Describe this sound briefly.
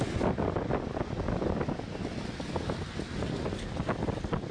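Small waves breaking and washing in the shallows, with wind buffeting the microphone.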